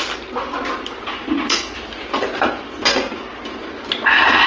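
Close-up eating sounds of a person eating rice and fish curry by hand: a string of short wet clicks and smacks from chewing, with fingers working the food on a steel plate. About four seconds in comes one longer, louder noisy sound.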